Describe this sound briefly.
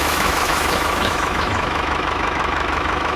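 A homemade mini model tractor runs with a steady engine-like drone as it drives through wet sand and mud.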